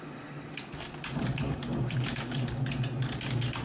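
Typing on a computer keyboard: a quick, irregular run of key clicks that starts about a second in, as a web search query is typed.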